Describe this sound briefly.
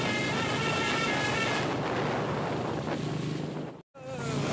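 Bus telolet horn playing a short multi-note tune.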